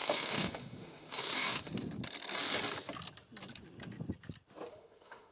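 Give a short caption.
Hand-operated hoist on a wooden gantry crane ratcheting and its chain rattling as it is worked to lift a trailer frame.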